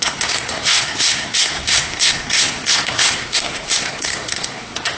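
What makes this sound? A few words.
ratchet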